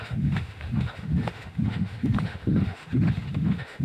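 Footsteps walking on an asphalt road: a regular run of low thuds, about two or three a second.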